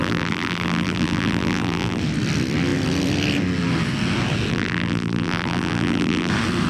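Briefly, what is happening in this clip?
Several motocross dirt bikes running on a track, their engines repeatedly revving up and dropping back through the gears.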